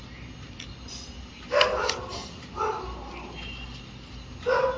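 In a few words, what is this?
dog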